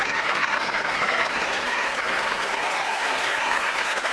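Large theatre audience applauding steadily after a comedian's punchline.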